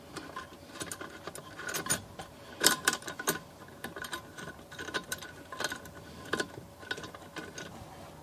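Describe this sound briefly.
Small metal engine parts clicking and clinking irregularly as they are handled and fitted together while a Briggs & Stratton lawn mower engine is reassembled.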